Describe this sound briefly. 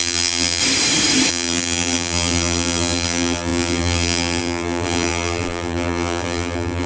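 Double-deck electric suburban trains running past on the tracks below, with thin high wheel squeal over the running noise.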